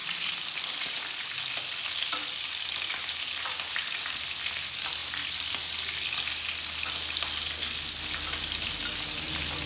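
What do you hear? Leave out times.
Pieces of pork rib frying in a pan, a steady sizzle throughout.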